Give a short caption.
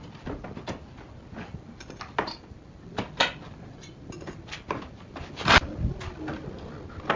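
Steel pry bar levering boards off a wooden pallet: irregular knocks and clicks of metal on wood.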